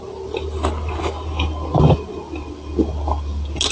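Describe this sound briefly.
Kerupuk, crisp Indonesian crackers, being bitten and chewed close to the microphone.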